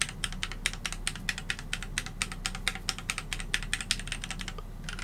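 Typing on a Keychron Q1 75% mechanical keyboard with an aluminium case and Gateron Phantom Brown tactile switches. It is a steady run of key clacks, several a second, with a short pause about four and a half seconds in.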